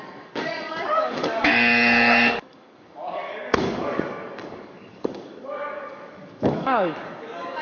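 A loud, steady buzzer tone lasting about a second, starting and stopping abruptly, among voices. A few sharp knocks follow later.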